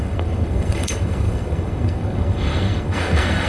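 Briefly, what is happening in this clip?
A man sniffing long and hard with his nose pressed into a doll's cloth dress.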